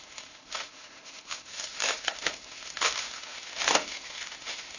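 Plastic bubble wrap crinkling and rustling as it is unwrapped by hand, with a few louder crackles about two, three and four seconds in.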